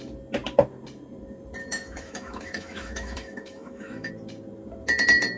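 Metal spoon stirring honey into coffee in a ceramic mug, ticking lightly against the inside. Near the end comes a quick run of clinks that leave a ringing tone. Two sharp knocks sound a little under a second in.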